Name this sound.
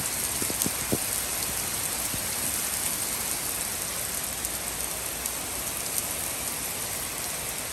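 rain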